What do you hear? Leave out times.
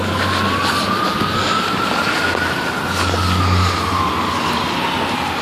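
A distant siren.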